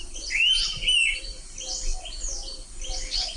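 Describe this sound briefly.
A chorus of many small birds chirping and twittering over one another without pause, with fainter lower notes repeating underneath.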